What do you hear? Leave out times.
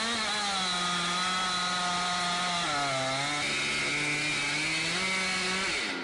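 Two-stroke chainsaw felling a large tree.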